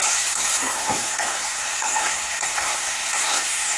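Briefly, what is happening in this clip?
Rohu fish curry sizzling in a wok, a steady hiss that slowly dies down after a little water has gone in, while a steel spoon stirs it, clicking and scraping against the pan now and then.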